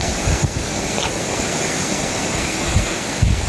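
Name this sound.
noise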